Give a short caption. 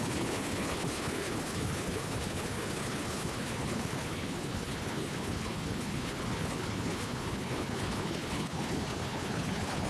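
Steady rushing of a river in flood, swollen with rain and snowmelt, its whitewater rapids running over the banks.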